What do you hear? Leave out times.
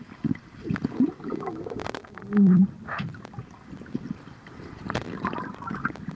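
Underwater gurgling and sloshing of water heard through a submerged camera, muffled, with a few sharp knocks and clicks scattered through it.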